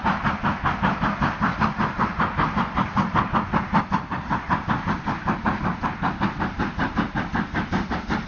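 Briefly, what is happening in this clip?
BR Standard Class 5 4-6-0 steam locomotive No. 73082 working under steam, with a rapid, even beat from its exhaust. The beat grows steadily louder over the first two-thirds.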